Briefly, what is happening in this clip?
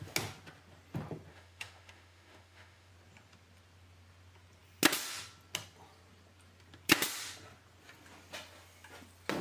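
Small wooden window muntins being toenailed into the frame: a handful of sharp cracks, typical of a pneumatic nailer firing, spread through.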